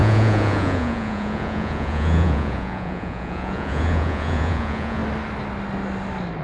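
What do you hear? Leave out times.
Onboard sound of an E-flite Turbo Timber's brushless electric motor and propeller whining under a rush of wind, its pitch stepping up and down with throttle changes.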